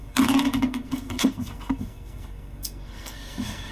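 Hard plastic graded-card slabs clicking and knocking together as they are picked up and handled: a quick clatter of clicks about half a second in, loudest at its start, and a single click near the end.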